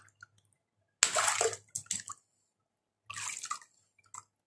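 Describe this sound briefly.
Latex water balloons being pricked with a pin and squeezed in a tub of water: about seven short bursts of splashing and squirting water, two of them starting with a sharp pop.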